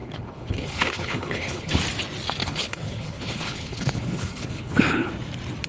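Broad bean plants rustling and crackling as a hand parts the leaves and stems to pick young pods, with a few sharper crackles about a second, two seconds and five seconds in.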